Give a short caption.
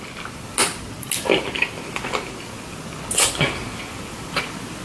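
Wet mouth sounds of eating an iced cinnamon roll.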